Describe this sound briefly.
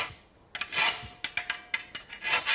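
Hand file rasping along the edge of a steel Citroën 2CV A-pillar panel clamped in a vice, shaping it to fit the sill. A few separate strokes come first.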